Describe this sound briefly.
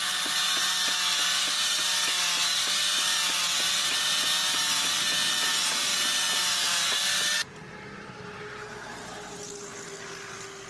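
Angle grinder grinding a steel knife blade, its motor pitch wavering as the disc is pressed against the steel.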